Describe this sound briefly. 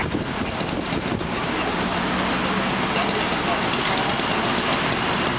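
Heavy diesel engine of a fire-brigade mobile crane truck running steadily under the crane work.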